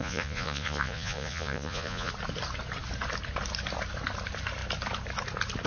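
A litter of Labrador puppies lapping water from a large stainless steel bowl: faint, rapid, irregular wet laps and splashes from many tongues at once.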